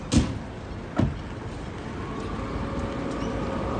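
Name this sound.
engine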